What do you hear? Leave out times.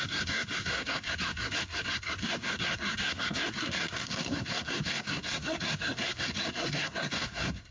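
Hand saw cutting through a log with quick, regular back-and-forth strokes.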